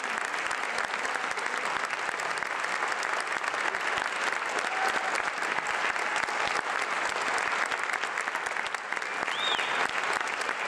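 Audience applauding steadily, with a brief high rising-and-falling note near the end.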